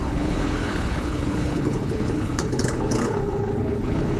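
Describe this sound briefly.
Dirt bike engines running close by.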